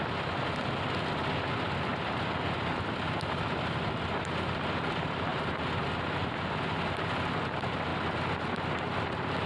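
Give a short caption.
Rain and rushing air on a moving motorcycle: a steady hiss, with scattered sharp ticks of raindrops striking close by.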